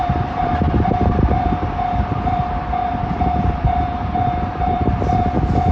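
Railway level crossing warning bell ringing on one steady repeating tone over a low rumble.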